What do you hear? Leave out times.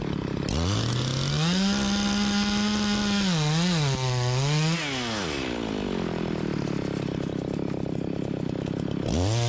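Chainsaw cutting pine wood.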